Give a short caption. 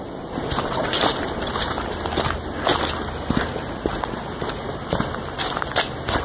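Footsteps of a hiker walking along a dirt hiking trail.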